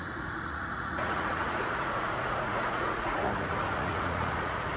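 Outrigger fishing boat's engine droning steadily under the rush of wind and heavy sea. From about a second in, the hiss of waves breaking against the hull and outrigger grows louder.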